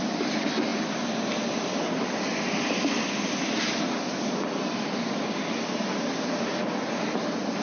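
Handheld whiteboard eraser rubbing across a whiteboard in repeated wiping strokes, with two short sharp knocks, one about a third of the way in and one near the end.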